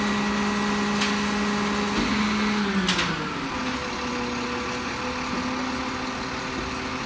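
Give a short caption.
Garbage truck's diesel engine.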